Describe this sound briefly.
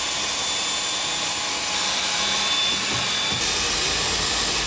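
Steady hiss of gas burners heating cast-iron bungeoppang (fish-shaped bread) molds.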